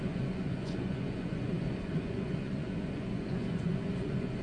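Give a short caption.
Steady humming drone of a running motor, holding several fixed tones.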